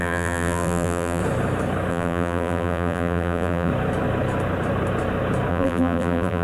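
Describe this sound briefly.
A steady engine hum, like an idling vehicle, runs under the whole clip.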